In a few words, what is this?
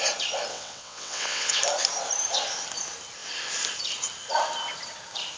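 dog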